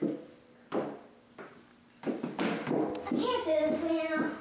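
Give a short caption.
Talk between a girl and an older girl, a child's voice among them, with a few sharp taps of shoes on a hardwood floor between the phrases.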